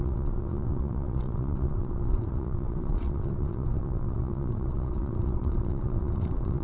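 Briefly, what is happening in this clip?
Steady road noise inside a car cruising at highway speed: tyre rumble on asphalt with a constant low hum from the engine and drivetrain.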